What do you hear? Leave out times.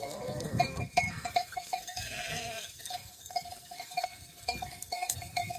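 Metal neck bells on grazing sheep clanking irregularly, with sheep bleating a few times.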